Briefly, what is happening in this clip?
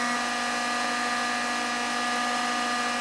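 Belt grinder running with the wooden sword handle pressed to the abrasive belt.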